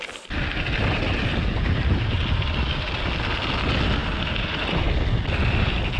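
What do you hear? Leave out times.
Mountain bike riding on a snowy forest track: faint tyre crunch with small clicks and rattles.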